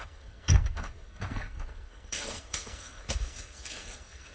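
A wooden door knocks shut with a heavy thump about half a second in. From the middle on, a handmade straw broom sweeps snow in short swishes, about two strokes a second.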